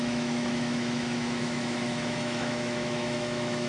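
Steady hum of a web-handling test stand running a nonwoven web through its rollers, a few constant tones over an even machine noise.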